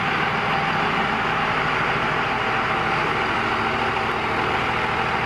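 Second-gen Ram 2500's 5.9 L Cummins inline-six turbodiesel running steadily at low revs, loud and even throughout.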